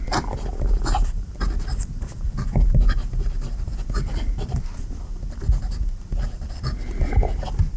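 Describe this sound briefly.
Kaweco Sport Classic fountain pen with a broad nib writing on paper, close to the microphone: faint, irregular scratching of the nib as words are written.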